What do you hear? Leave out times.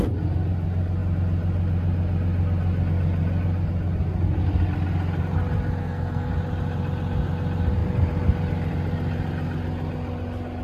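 Cummins 6.7 L inline-six turbodiesel idling steadily.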